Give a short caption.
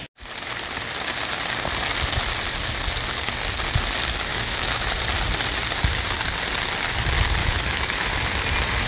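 Rain falling on a fabric canopy roof.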